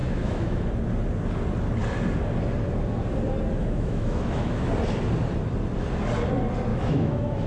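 Ice hockey game sound in a rink: a steady low rumble with several short scraping hisses, typical of skate blades on the ice.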